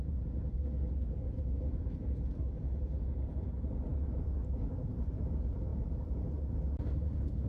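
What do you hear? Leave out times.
Steady low rumble of the Vande Bharat Express electric train set running along the track, heard from inside an air-conditioned chair car, with a faint steady hum.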